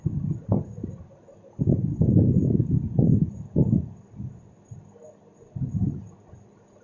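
Marker pen writing on a whiteboard: irregular scratchy strokes, densest in the middle, then fewer and fainter. A faint steady high-pitched whine runs underneath.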